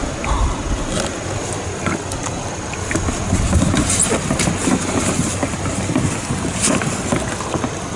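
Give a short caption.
Kayak sitting in shallow lake water: faint lapping and dripping water around the hull.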